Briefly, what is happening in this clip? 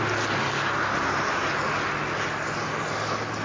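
Water from a garden-hose spray nozzle hissing and splashing onto a motorcycle tyre and rim, rinsing off the soapy water used to check the bead for air leaks.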